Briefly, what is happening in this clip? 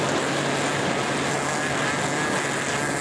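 Steady drone of a motorboat running at speed, a constant low engine hum under a loud rush of wind and water.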